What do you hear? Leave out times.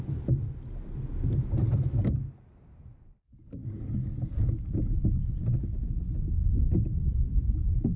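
Low rumble of wind and water around a kayak on a river, with scattered small clicks and knocks of fishing gear being handled.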